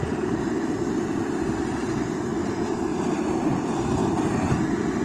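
Handheld gas torch burning steadily with its flame held against a block of wood, a constant rushing hiss.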